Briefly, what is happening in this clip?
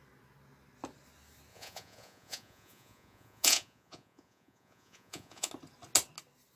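Irregular sharp clicks and taps of a screwdriver knocking against a computer motherboard and its parts.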